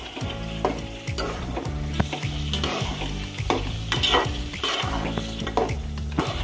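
Metal spatula stirring and scraping potatoes and okra frying in a metal pot, with the oil sizzling underneath. Repeated, irregular scrapes against the pot sides as the spiced vegetables are sautéed.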